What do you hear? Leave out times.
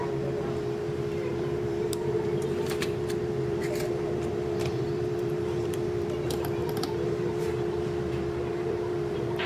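A steady droning hum runs under light, scattered clicks and ticks of a thin prying tool working against the edge of an iPhone's frame and screen.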